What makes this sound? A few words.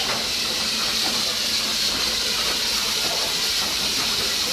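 steam locomotive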